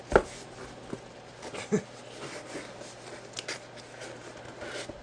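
Handling noise from a cardboard jersey box: scattered knocks and rustles, the sharpest knock about a third of a second in, with smaller ones around two seconds and near the end.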